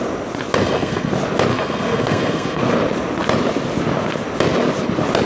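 Colour smoke tubes hissing steadily as they burn. Six sharp pops cut through the hiss at uneven intervals of roughly one second.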